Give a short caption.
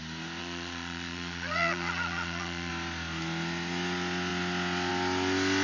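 Side-by-side utility vehicle's engine pulling under load as it drives up out of a mud hole, its pitch rising slowly.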